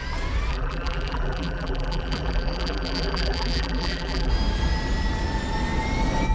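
Airbus A320 jet engines spooling up for the takeoff roll: whines rising in pitch over several seconds over a steady tone and a low rumble, growing louder near the end.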